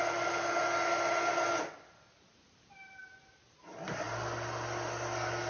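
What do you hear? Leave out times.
Litter-Robot 3 Open Air's globe drive motor running with a steady hum and a high whine.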